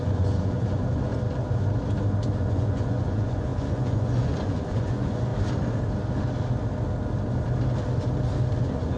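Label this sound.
locomotive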